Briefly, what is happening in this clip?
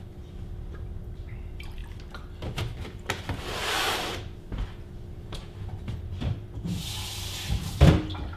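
Kitchen sink work: the tap runs in short spells.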